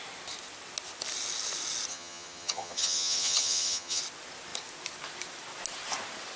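Handling noise from a handheld camera in a small quiet room: soft rustles and a few sharp clicks, the sharpest about five and a half seconds in.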